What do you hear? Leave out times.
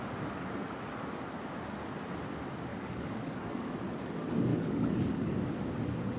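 Steady hiss of rain during a thunderstorm.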